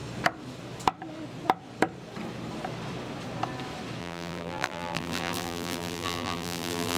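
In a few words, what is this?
knife chopping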